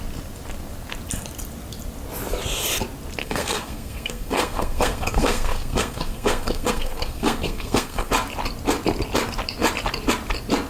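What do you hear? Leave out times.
Close-miked wet chewing and mouth clicks of a person eating braised kimchi with pork belly and rice.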